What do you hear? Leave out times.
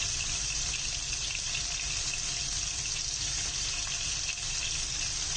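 Marinated prawns sizzling as they shallow-fry in hot coconut oil in a nonstick pan: a steady frying hiss with fine crackles.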